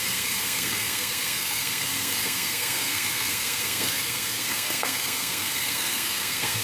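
Steady hiss of adobo sauce simmering in a wok over an open wood fire, with a few sharp clicks and knocks from the firewood, the loudest about five seconds in as a log is pushed into the fire.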